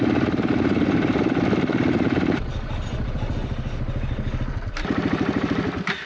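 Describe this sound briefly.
Vehicle engine working hard on a sandy track, with a fast pulsing note.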